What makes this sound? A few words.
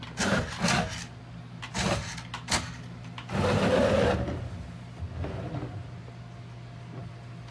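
RC car motor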